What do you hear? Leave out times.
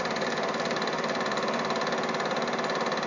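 A faint, steady mechanical whir with a thin high tone running through it, unchanging throughout.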